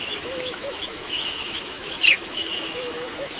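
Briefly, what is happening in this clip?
Night ambience of many short, sharp chirping calls over a steady insect-like trilling.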